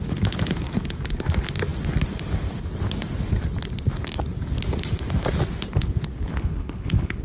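Aluminium foil crinkling and crackling as a foil-wrapped disposable aluminium roaster pan is gripped in gloved hands and carried, with irregular sharp crackles throughout.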